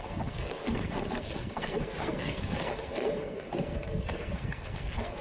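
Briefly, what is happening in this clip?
Mountain bike rolling over a rough, rocky trail: irregular clicks, knocks and rattles from the tyres, chain and frame, over a low rumble of wind on the microphone.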